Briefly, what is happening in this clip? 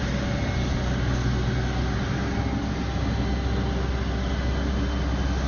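Mini excavator's diesel engine running under load while its bucket digs a trench in clay.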